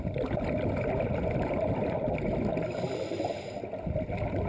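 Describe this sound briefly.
Scuba diver breathing through a regulator underwater.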